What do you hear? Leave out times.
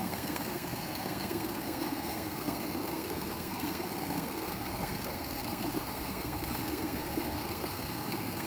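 Small garden waterfall pouring over rocks into a pond: a steady, even rush of falling and splashing water.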